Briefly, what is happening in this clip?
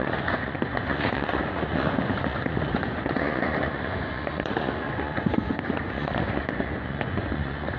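Countless firecrackers and aerial fireworks going off all at once across a city, merging into a continuous crackling, popping din.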